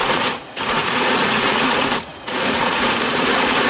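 Countertop blender motor running in pulses, chopping boiled tomatillos into salsa verde: a short burst, a stop, a longer run, a brief stop about two seconds in, then a steady run.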